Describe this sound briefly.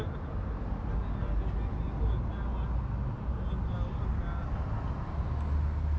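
A car engine running steadily with a low hum, with muffled talk at times.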